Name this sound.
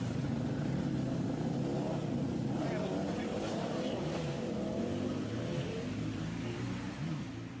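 motorcycle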